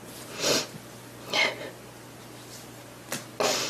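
A woman's audible breathing through the nose: two breaths about a second apart, a small click, then a sharp, sudden exhale that fades away near the end.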